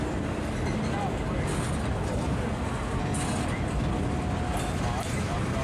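Loaded flatcars of a Norfolk Southern freight train rolling past close by: a steady, loud rumble of steel wheels on rail.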